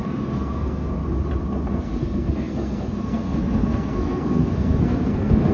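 B&M launched roller coaster train running along its steel track on a test run: a steady rumble of wheels on rail, with a faint high whine that fades in and out.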